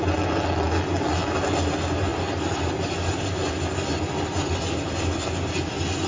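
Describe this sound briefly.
Falcon 9 first stage with its nine Merlin 1D engines, a steady rocket rumble during ascent.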